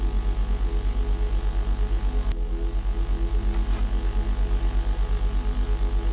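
Loud steady electrical hum with a fast, regular pulsing, typical of mains hum picked up by the recording microphone. A few faint clicks sound over it, the sharpest about two and a half seconds in, from mouse clicks.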